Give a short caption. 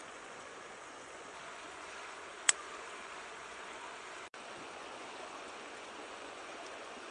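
Shallow river flowing over stones, a steady rush of water.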